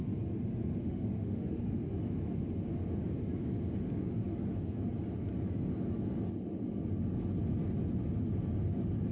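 Jet airliner cabin noise while climbing after takeoff: a steady low rumble of the engines and airflow heard inside the cabin. It dips briefly about six seconds in, then grows a little louder.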